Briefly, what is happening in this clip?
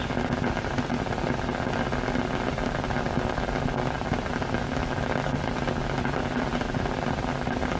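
Steady rain ambience with frequent small crackling pops throughout, over a faint steady hum.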